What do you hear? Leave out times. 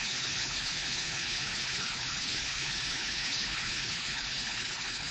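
Continuous electric coffee roaster running, with coffee beans moving along its stacked steel spiral trays: a steady, even machine noise.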